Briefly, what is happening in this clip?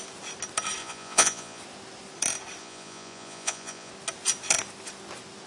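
Metal knitting needles clicking and tapping together at irregular intervals as stitches are knitted two together.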